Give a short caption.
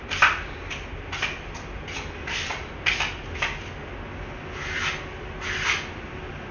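Hand tool scraping or sanding a painted wall by hand.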